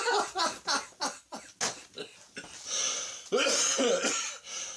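A man laughing in short bursts, then coughing in the second half.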